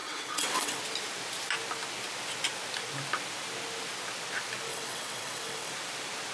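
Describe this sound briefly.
Handling noise from plastic parts.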